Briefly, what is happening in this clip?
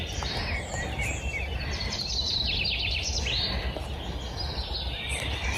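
Birds singing and chirping in repeated short trills, faint, over a low steady background rumble, with scattered small clicks and rustles from puppies playing with cloth toys.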